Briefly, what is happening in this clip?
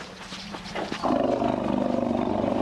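African elephants giving low, rumbling greeting calls to welcome returning young elephants.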